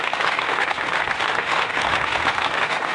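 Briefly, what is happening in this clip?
A crowd applauding: dense, steady clapping from many hands.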